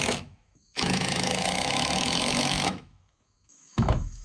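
DeWalt cordless drill driving screws through 2x4 blocking into a wooden roof truss: one screw finishes about half a second in, and a second is run in for about two seconds before the motor stops. A short knock follows near the end.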